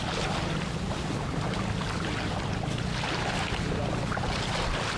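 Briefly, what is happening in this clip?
Footsteps wading through a flooded rice paddy, splashing in the shallow water and brushing through rice stalks as a series of irregular swishes, over a steady low rumble.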